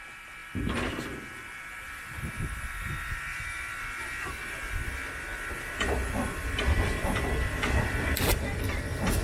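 Narrow-gauge steam train's carriages moving off with a sudden jolt just under a second in, then wheels rumbling and clanking on the rails, getting louder from about six seconds in as the train picks up speed.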